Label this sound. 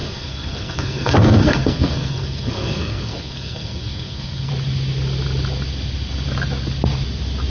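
distributor cap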